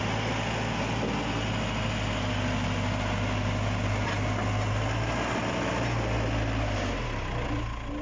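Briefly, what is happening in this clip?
Fermec 860 backhoe loader's turbo diesel engine running under varying load as the machine drives and works its loaded front bucket.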